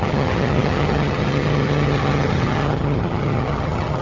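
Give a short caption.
Open 500 outlaw dirt kart engine running hard, its revs climbing and dropping again and again as it accelerates and backs off.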